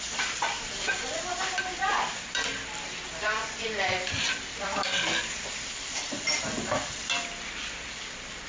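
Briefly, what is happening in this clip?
Beef and broccoli stir-frying in a frying pan: a steady sizzle, with a metal spoon scraping and clacking against the pan in many short knocks as the food is stirred.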